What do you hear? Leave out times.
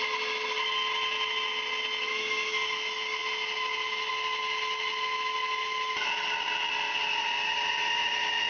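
Bandsaw running and cutting through a thick slab of wood: a steady whine with several tones over a rushing noise.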